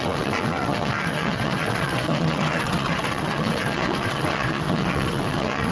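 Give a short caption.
Mine-train roller coaster climbing its lift hill: a continuous, dense clatter of the lift mechanism and wheels on the track, with a low hum underneath.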